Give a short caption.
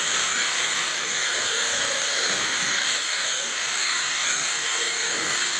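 N-scale model train running on the layout track.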